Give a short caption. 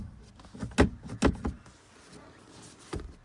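Tan plastic center console lid (the armrest) of a Dodge Ramcharger being opened and shut by hand: a series of sharp plastic clacks and knocks.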